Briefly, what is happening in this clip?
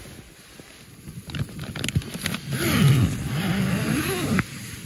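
Tent door zipper being pulled open in one long stroke, a rasping buzz whose pitch rises and falls with the speed of the pull and stops abruptly. Rustling and clicks of the tent fabric and zipper pull come before it.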